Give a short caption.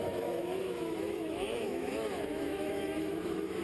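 Several winged outlaw kart engines running hard together on track, their overlapping pitches rising and falling as the karts lap.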